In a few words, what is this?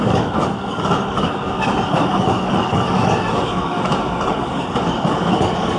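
subway train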